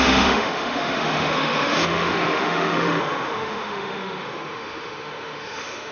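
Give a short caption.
Diesel engine of a Sterling Condor garbage truck with a Heil Formula 7000 automated side-loader body, revving up and back down as the hydraulic arm lifts and dumps a recycling cart. Sharp clanks come as the cart is shaken out and set back down, and short air-brake hisses follow.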